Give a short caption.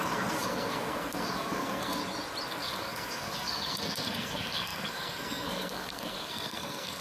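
Outdoor ambience: birds chirping over a steady hiss that slowly fades, with a few faint crackles from the small wood fire under the cast-iron pot.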